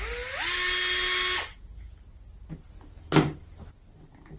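Fanttik NEX L1 Pro electric screwdriver's motor and gearbox run for about a second and a half, whining up in pitch as it spins up, then holding steady before stopping sharply. A single sharp knock follows about two seconds later.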